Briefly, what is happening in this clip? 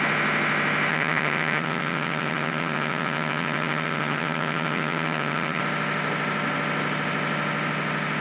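Boat engine running steadily, heard on board a river passenger boat: a constant drone made of several steady tones.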